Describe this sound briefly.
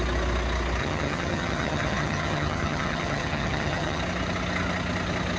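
2002 International 8100 truck's diesel engine idling.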